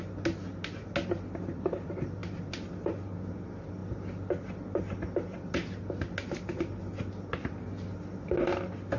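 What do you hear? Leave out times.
A spatula scraping batter from a plastic bowl into a hot cast-iron skillet: scattered sharp ticks and pops over a steady low hum.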